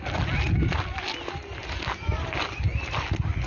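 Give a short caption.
Footsteps crunching on a gravel path at a walking pace, with faint voices in the background.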